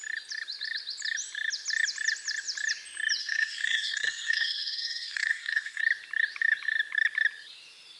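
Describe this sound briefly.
Several small songbirds singing together: overlapping high, falling trills and chirps.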